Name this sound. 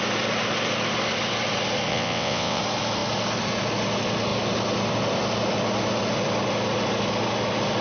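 tractor engine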